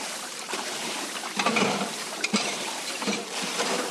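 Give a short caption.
Water spraying from a sink faucet onto cooked noodles in a metal colander, splashing as gloved hands rub and rinse the noodles.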